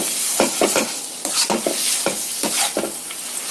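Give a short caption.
Rice vermicelli frying in a wok, with a spatula scraping and clacking against the pan as the noodles are tossed.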